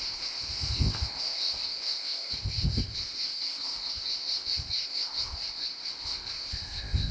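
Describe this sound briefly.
Insects chirping steadily in a high, fast, evenly pulsing trill, over an irregular low rumble.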